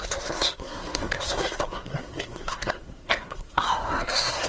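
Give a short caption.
Close-miked eating of bone marrow: wet sucking, smacking and chewing with many sharp clicks as marrow is sucked out of bone sections.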